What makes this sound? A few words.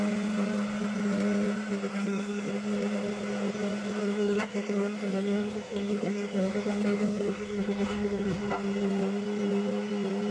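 string trimmer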